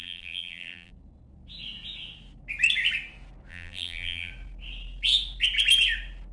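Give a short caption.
Red-whiskered bulbul singing.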